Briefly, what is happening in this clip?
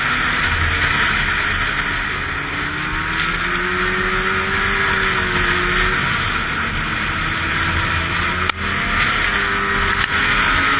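Snowmobile engine running along a trail, its pitch rising and falling with the throttle over a steady rushing noise.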